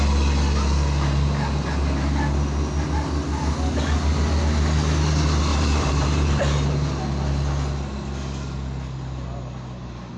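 Engines of 6x6 armoured personnel carriers driving past close by: a deep, steady engine drone that swells as a vehicle passes and fades away over the last few seconds.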